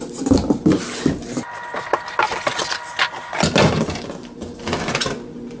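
Cardboard box flaps being pulled open and handled: irregular scraping, rustling and knocks of corrugated cardboard.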